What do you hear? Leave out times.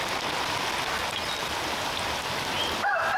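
Hot oil sizzling steadily as potato puffs deep-fry.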